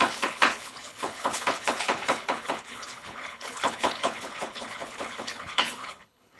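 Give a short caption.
Wooden chopsticks stirring and scraping in a metal wok, fast clicking strokes over a light sizzle, as sugar caramelizes in a little hot oil.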